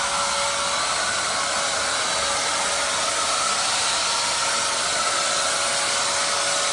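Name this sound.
fogger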